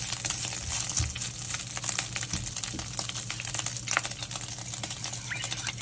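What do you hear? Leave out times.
Ground pork sizzling and crackling in hot oil in a nonstick wok, with scattered clicks.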